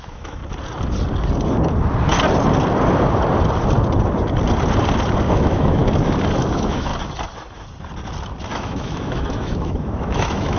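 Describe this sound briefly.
Wind rushing over a helmet- or bar-mounted action camera's microphone, with knobby mountain-bike tyres rolling on a dirt trail during a fast downhill descent.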